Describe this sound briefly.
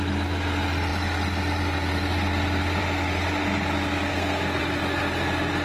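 Sonalika DI-50 RX tractor's diesel engine running steadily while it pulls a rotary tiller through the soil. The engine note holds at one even pitch, with the tiller's churning noise spread above it.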